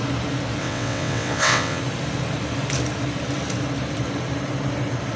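Water boiling in a pan on a stove burner, a steady hiss with a low hum under it. One sharp knock about one and a half seconds in and a faint tick a little later, as the broccoli goes into the pan.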